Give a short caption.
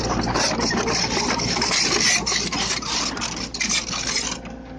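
Diesel engine of a Komatsu PC75UU mini excavator running, heard close to its rear engine cover.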